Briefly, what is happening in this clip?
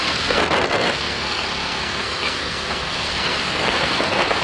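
Birel N35 rental kart running on track: the engine drones steadily under a loud rushing noise.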